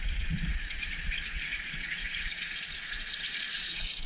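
Steady hiss of running water that starts at once and cuts off sharply about four seconds in.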